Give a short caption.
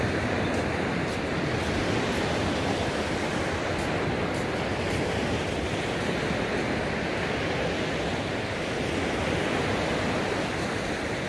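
Surf washing onto a sandy beach: a steady rushing noise that swells and eases slowly, with wind buffeting the microphone.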